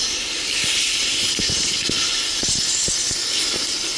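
Small campfire of twigs and half-damp wood burning with a steady hiss and scattered soft pops.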